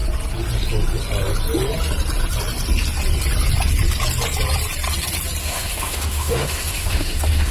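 Water trickling steadily over a low rumble.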